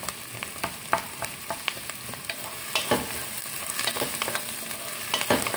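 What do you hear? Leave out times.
Chopped onions and garlic frying in a pan with a steady sizzle, while a wooden spoon stirs them, scraping and knocking against the pan many times.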